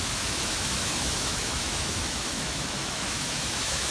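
Steady rush of wind and ocean surf with a low rumble underneath.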